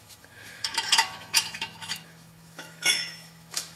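Steel bolts clinking against metal as they are handled and started into the holes of a wheel bearing flange on a steering knuckle: a few sharp metallic clinks with a short ring, a cluster about a second in and more around three seconds.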